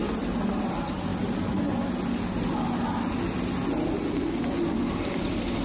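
Steady sizzle of salted mackerel frying in hot oil in a pan.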